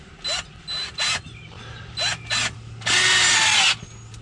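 Cordless drill tightening the screw of a pipe clamp on a sump pump's discharge riser. It starts with several short trigger pulls, runs steadily for about a second a little past two and a half seconds in, then gives one more short pull near the end.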